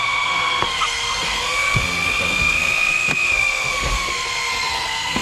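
A motor running with a steady high whine whose pitch wavers slightly, under a few scattered knocks and thumps.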